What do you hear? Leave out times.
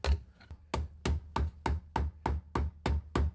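Hammer blows driving a wood chisel into a log to hollow it out: a quick run of about seven strikes, a pause.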